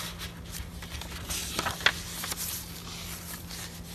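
Paper rustling as hands slide a paper tag in and out of a small paper file folder and turn the stiff pages of a handmade junk journal, with a few soft paper clicks, the sharpest about two seconds in.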